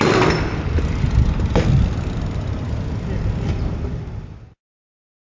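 BMX bike striking a concrete ledge: a sharp clack about a fifth of a second in and a second knock just under two seconds in, over steady low rolling and outdoor noise. The sound fades out about three-quarters of the way through and drops to dead silence.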